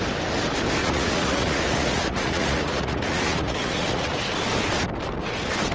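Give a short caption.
Wind buffeting the microphone on the open deck of a moving car ferry: a steady, heavy rumble of rushing air.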